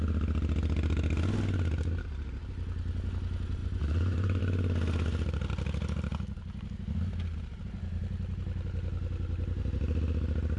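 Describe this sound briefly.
Motorcycle engine running loud under load on an off-road climb, its revs rising and falling.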